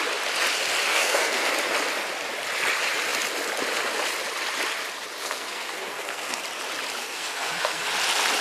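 Small sea waves washing and lapping against the rocks of a seawall, a steady wash of surf.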